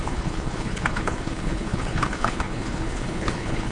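Computer keyboard keystrokes, scattered taps in small clusters, over a faint steady hum.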